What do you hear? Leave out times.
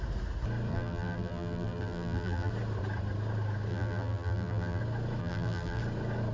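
Kawasaki Teryx KRX side-by-side's parallel-twin engine running on the move.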